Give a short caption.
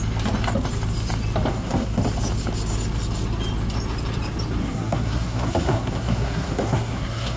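Heavy diesel earthmoving machinery running under load.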